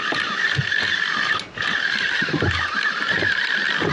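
Fishing reel being cranked to bring in a hooked fish: a steady gear whir with small clicks.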